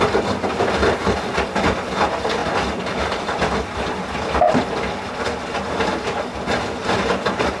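Whirlpool Duet WFW97HEDC direct-drive front-loading washer tumbling wet towels in the final rinse, with water sloshing and towels dropping against the drum. The drum turns for about nine seconds, with one heavier thump about halfway, and stops near the end.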